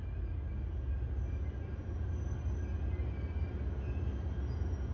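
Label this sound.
train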